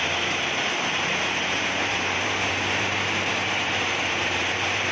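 Steady hiss of heavy rain, with a truck's diesel engine running low underneath.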